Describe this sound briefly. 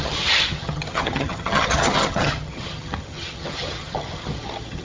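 Handling noises: rubbing, scraping and light clicks as a 3D-printed plastic lithophane panel is handled.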